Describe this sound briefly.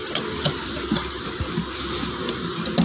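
Wooden lid of a beehive nuc box being handled and lifted off: a few light wooden clicks.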